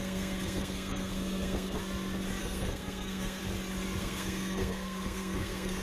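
Pontoon boat's outboard motor running under way at a steady pitch, one continuous drone, with the rush of the wake and wind on the microphone.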